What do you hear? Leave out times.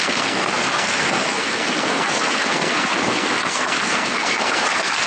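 Gusty wind buffeting the microphone.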